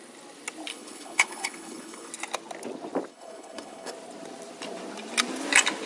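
Metal automatic-transmission oil pan being worked loose and lowered by hand, with scattered clinks and knocks. The loudest clatter comes about five and a half seconds in as the pan comes free. A faint steady hum runs underneath.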